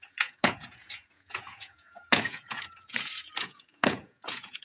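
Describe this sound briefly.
Old tiles being chipped off a concrete roof slab with a hand tool.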